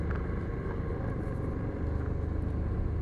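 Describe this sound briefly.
Motorcycle engine running steadily under a constant rush of wind and road noise.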